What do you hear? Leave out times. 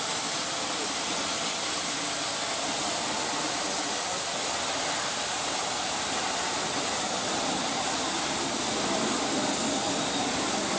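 Steam locomotive releasing steam: a loud, steady hiss that does not let up.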